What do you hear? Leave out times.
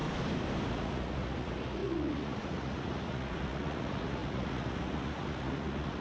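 Steady rush of whitewater on a river rapid, loud and even throughout.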